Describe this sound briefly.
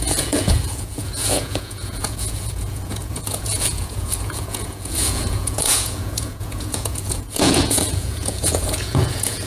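White plastic packing straps on a cardboard box being cut with a knife.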